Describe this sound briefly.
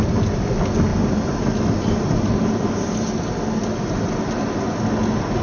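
Steady in-cabin road and engine noise of a Honda Odyssey minivan driving at moderate speed: a low, even rumble from the tyres and engine.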